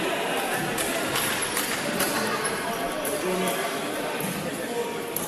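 Futsal play on a hardwood court in a large indoor hall: scattered sharp ball kicks and footfalls over faint players' voices.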